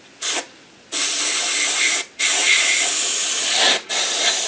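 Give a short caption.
Airbrush spraying a very thin, wet coat of thinned paint.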